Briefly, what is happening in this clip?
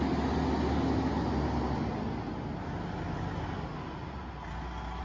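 Detroit Diesel Series 60 inline-six diesel in a Freightliner Classic 120 tractor idling steadily, with a few brief sharp hisses and clicks here and there.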